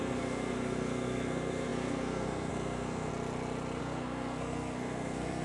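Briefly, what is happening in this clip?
A small engine running steadily.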